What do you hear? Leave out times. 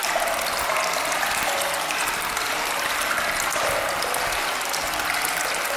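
Steady running water, like a trickling stream, continuous and even with little low end: the masking sound layer of a subliminal affirmation track.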